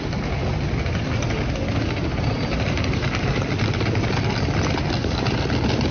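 Wheeled suitcases rolling over cobblestones: a steady low rumble with a rapid clatter of clicks that builds from about a second in.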